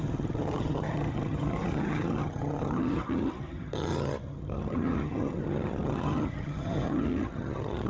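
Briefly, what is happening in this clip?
Dirt bike engine running while being ridden, the revs rising and falling with the throttle.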